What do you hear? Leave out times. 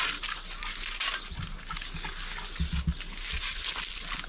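Hands tearing and crumbling dry flatbread, with scattered crackles and sharp clicks.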